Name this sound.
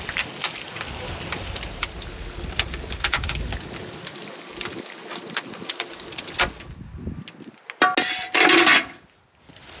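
sizzling pan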